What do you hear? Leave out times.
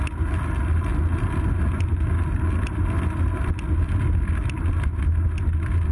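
Steady loud low rumble of wind and road vibration picked up by a GoPro Hero 2 mounted on a bicycle's seat post while riding, with tyre and road noise mixed in.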